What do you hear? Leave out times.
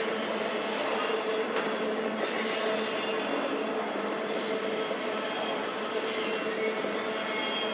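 Double-stack intermodal freight train passing at speed: a loud, steady rolling noise of steel wheels on rail, with steady high squealing tones from the wheels.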